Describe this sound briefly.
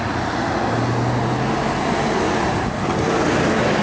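Road traffic: a motor vehicle passes on the street.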